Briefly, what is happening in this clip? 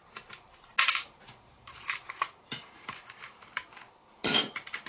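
Scattered clicks and clacks of hard plastic parts and small tools on a Tamiya DT-02 RC car chassis, handled around its loose steering servo.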